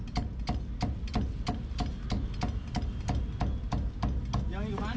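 Meat cleaver chopping roast pork on a thick round wooden chopping block, a steady rhythm of about three chops a second. The chopping stops near the end, when a voice is heard.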